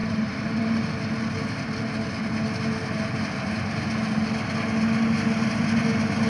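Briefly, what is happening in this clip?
Self-propelled forage harvester and a tractor running steadily together while chopping maize into a silage trailer, a continuous engine and chopper drone.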